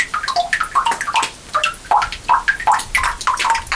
Arâches-la-Frasse, France - Coal mine
Drops falling onto the ground into an underground lignite mine. It's an especially dirty place as the coal is very dark and greasy.